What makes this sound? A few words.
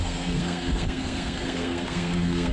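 motor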